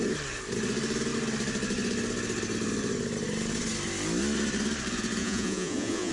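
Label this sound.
dirt bike engine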